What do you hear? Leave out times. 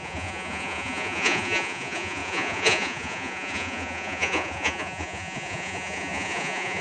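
Tracked excavator's diesel engine running steadily while it digs, with the steel bucket clanking and scraping on rock and soil several times.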